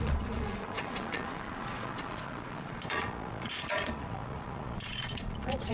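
Ratchet wrench clicking in short bursts as a loosened nut on the front suspension is worked off, with sharp metal clinks. The densest run of clicks comes about five seconds in.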